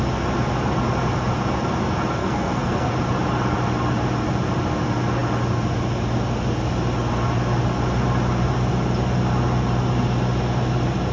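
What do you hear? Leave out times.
Cessna 172's four-cylinder Lycoming piston engine and propeller droning steadily, heard inside the cabin.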